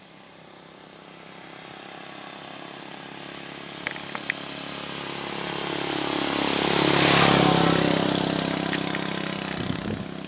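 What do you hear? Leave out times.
A motor vehicle passing by.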